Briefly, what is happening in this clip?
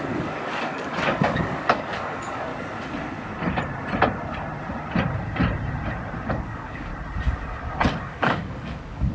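Narrow-gauge railway carriages rolling past, their wheels clicking and knocking irregularly over rail joints and pointwork, growing a little fainter as the train draws away.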